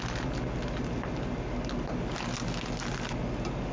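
Food-prep handling noises as whipped cream is piped onto a chocolate-spread crepe. There are short rustling bursts from the plastic piping bag and utensils, and a single sharp click a little past halfway, over a steady low hum.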